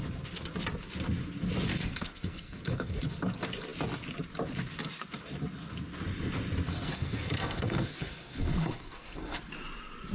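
Irregular clicks, knocks and light rattles of metal fuel-system parts being handled and worked on by hand.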